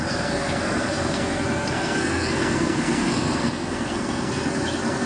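Sumitomo S265F2 crawler excavator's diesel engine running steadily.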